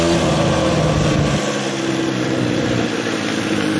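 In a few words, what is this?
motorcycle engine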